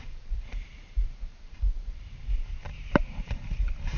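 Irregular low thumps and rumbling on an action camera's microphone, from wind buffeting and the camera being carried, with a sharp click about three seconds in.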